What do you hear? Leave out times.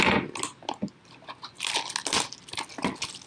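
Plastic wrapping of Panini football card packs and boxes crinkling and tearing as they are opened by hand.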